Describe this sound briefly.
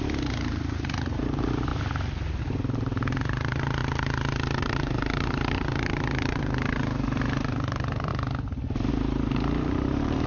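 ATV engine running under throttle while riding over snow, its pitch rising and falling as the throttle opens and closes.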